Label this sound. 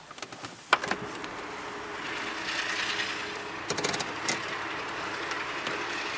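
car ventilation fan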